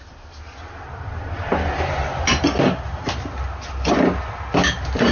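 Metal tools and parts being handled on a workbench: a rustle with a series of sharp clanks and clinks, some ringing, from about one and a half seconds in.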